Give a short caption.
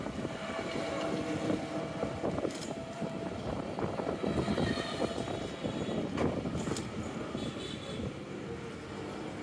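Street traffic heard from a moving cycle rickshaw: the rickshaw's frame rattling and clicking over the road, with engines of auto-rickshaws ahead.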